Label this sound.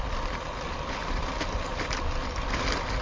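wind noise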